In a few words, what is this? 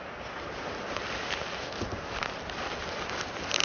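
background noise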